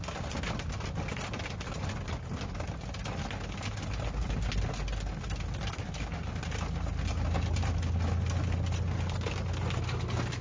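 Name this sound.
hail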